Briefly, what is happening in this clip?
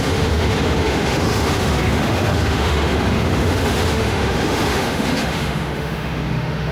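A double-stack container freight train rolling past: a steady rumble and clatter of steel wheels on rail, with faint thin squealing tones.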